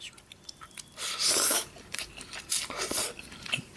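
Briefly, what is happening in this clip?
Close-miked eating of a mouthful of glass noodles with clam. There are faint mouth clicks.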